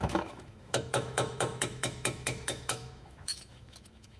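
A small hammer taps a 3/16 in. pin punch in a quick even run of about ten metallic strikes, about five a second, then lands one harder blow. It is driving the spring-loaded pad retaining pin out of a Brembo front brake caliper.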